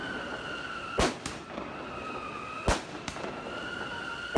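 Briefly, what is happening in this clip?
A 60-shot multi-shot firework cake firing shot after shot.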